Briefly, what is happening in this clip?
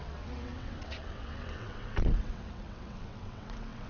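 Body sounds from a 2014 Nissan Altima as the hood release is worked.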